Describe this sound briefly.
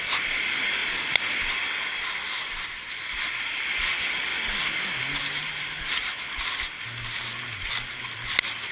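Surf washing on the shore as a steady rush, heard through a waterproof GoPro housing, with irregular sharp clicks and knocks from the housing swinging on its neck cord.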